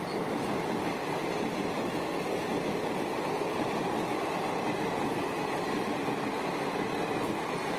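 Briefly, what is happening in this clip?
Indian express train, hauled by an electric locomotive, passing close by at high speed.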